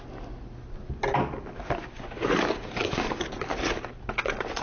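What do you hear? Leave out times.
Paper wrapping crinkling and rustling in short, irregular bursts as a small packed part is unwrapped by hand.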